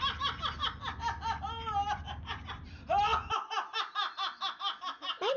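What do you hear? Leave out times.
A woman laughing hard and loud in rapid repeated bursts, broken by a few rising squeals as she catches her breath.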